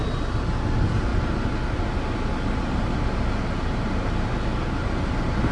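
Chevrolet Malibu diesel engine idling steadily, heard from inside the cabin, with the air-conditioning switched on; the AC compressor is not engaging.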